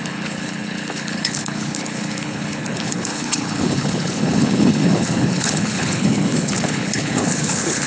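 Wind rumbling over the microphone of a camera carried on a moving bicycle, with road noise and a few light clicks and rattles from the bike. The rumble grows louder about three and a half seconds in.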